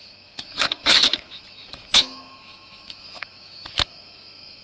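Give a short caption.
Steady chorus of night insects calling in several high, unbroken tones.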